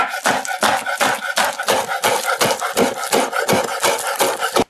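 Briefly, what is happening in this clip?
Kitchen knife chopping scallions and onion on a bamboo cutting board.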